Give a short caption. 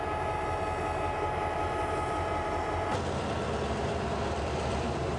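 A train approaching and running by, growing steadily louder, with several steady humming tones over a low rumble.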